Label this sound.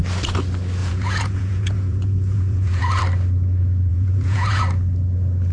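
fishing reel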